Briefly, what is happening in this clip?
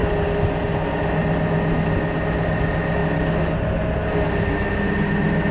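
Kubota tractor engine running steadily.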